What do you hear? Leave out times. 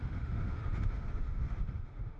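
Wooden roller coaster train running at speed along its wooden track, a loud continuous rumble and rattle of the wheels.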